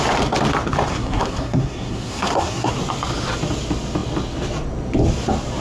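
Rustling and crinkling of a diamond painting canvas and its plastic release sheet as it is turned over and smoothed flat by hand on a wooden table, with scattered small clicks in the first few seconds and a soft thump about five seconds in.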